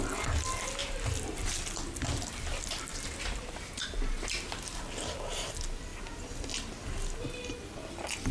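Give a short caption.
Close-up eating sounds: wet chewing and lip smacking, with fingers squishing rice and curry gravy together, full of irregular sticky clicks.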